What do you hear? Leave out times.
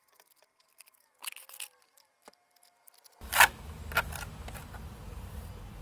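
A small steel trowel scrapes and taps as thick structural repair mortar is packed into cracks in concrete steps: faint, sparse scrapes and clicks.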